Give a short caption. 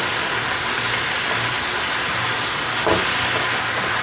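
Sliced bottle gourd and onions sizzling steadily in oil in a pan while being stir-fried with a wooden spatula, which knocks against the pan a few times.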